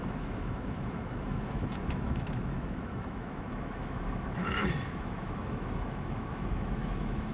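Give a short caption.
Car driving along a road, heard from inside the cabin.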